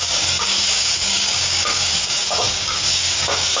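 Onion, tomato and chillies sizzling steadily in hot oil in an aluminium pressure-cooker pan, while a slotted metal spatula stirs and scrapes against the pan with several short knocks.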